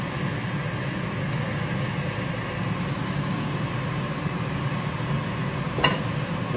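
Steady low hum, with a single sharp click about five and a half seconds in.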